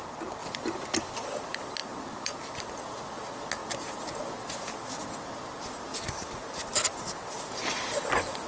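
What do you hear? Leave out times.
Small metallic clicks, taps and scraping of an Allen key and fingers working the screws of a motorcycle's carburettor-to-engine intake rubbers.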